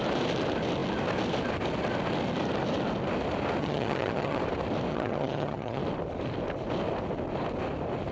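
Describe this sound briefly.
Wind buffeting a helmet-mounted microphone on a galloping horse, a steady rushing noise.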